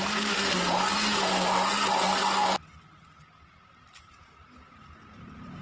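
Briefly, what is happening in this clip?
Turbo EHM 899 electric blender's motor running with a full jug of guava juice.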